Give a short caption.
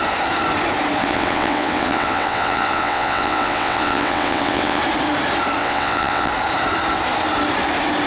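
JR East electric train running at speed on straight track: a steady rumble of wheels on rail with a constant hum.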